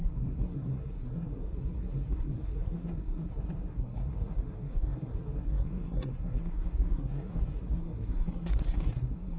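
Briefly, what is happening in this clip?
Toyota Rush running along a rough unlit road, heard inside the cabin as a steady low engine and tyre rumble.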